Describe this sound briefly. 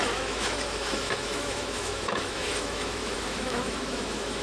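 Honey bees buzzing steadily at an open hive, with a few sharp wooden knocks and clicks as a frame of wax foundation is set into the hive box.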